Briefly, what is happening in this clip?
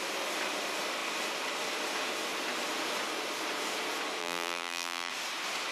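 Heidelberg Speedmaster 102 SPP sheetfed offset press running: a loud, steady mechanical din with faint steady tones underneath.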